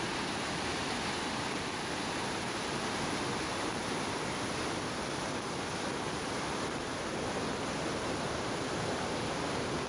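Floodwater rushing through a storm-swollen creek, a steady churning rush of fast, turbulent water.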